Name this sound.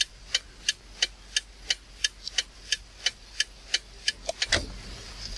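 ticking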